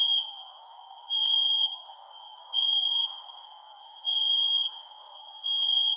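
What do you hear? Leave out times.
Crickets chirping.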